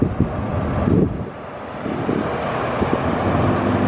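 Steady rushing traffic noise from the road, with a few faint knocks.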